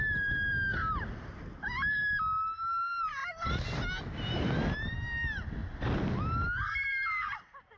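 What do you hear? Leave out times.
Two young women screaming as a slingshot ride flings them into the air: a run of long, high-pitched screams, one after another.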